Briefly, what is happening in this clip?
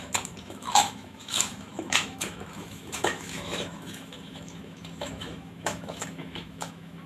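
Close-up mukbang eating sounds from two people eating spicy noodles, puri and potato curry by hand: irregular wet chewing, lip smacks and small clicks.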